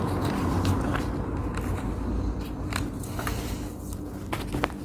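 A sheet of white paper being folded and creased by hand: scattered crinkles and short, sharp crackles as the paper is bent and pressed flat.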